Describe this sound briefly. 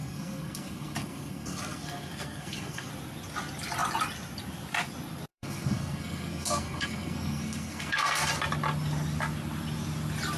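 Water splashing and dripping as lemongrass stalks are washed by hand in a stainless steel bowl.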